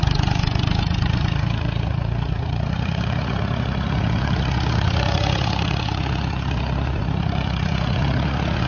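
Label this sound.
tractor engine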